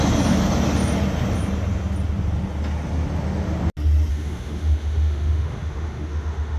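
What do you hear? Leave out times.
Heavy-duty tow truck's diesel engine running as the truck drives along the road.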